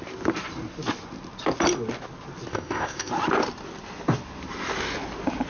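A Toolstar fabric tool bag being handled and turned over: fabric rustling with irregular light clinks and knocks, the sharpest about one and a half and three seconds in.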